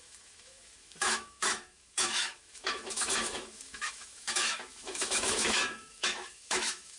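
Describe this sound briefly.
A pair of flat metal kothu blades chopping kothu roti on a flat griddle: rapid, rhythmic metal-on-metal clanging with a ringing edge.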